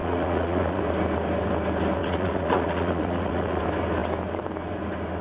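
Caterpillar 320 excavator's diesel engine running steadily, heard from inside the operator's cab, with a single sharp clank about two and a half seconds in.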